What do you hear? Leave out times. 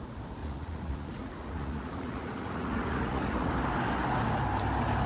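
Road traffic: a steady hum of cars, with two vehicles passing that swell and fade.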